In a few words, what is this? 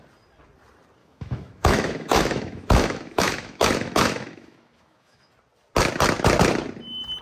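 pistol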